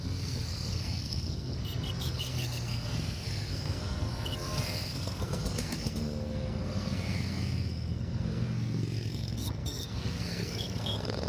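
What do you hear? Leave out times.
A convoy of cruiser and touring motorcycles riding past one after another, engines running steadily at road speed. The engine note rises and falls in pitch as each bike goes by.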